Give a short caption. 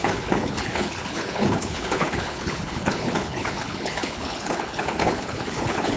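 Hail and heavy rain falling steadily, with many sharp ticks of hailstones striking hard surfaces.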